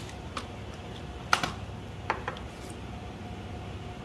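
Five or six light, sharp clicks and taps from gloved hands handling a foil-capped glass shake flask and a micropipette, the loudest about one and a half seconds in. A steady low hum runs underneath.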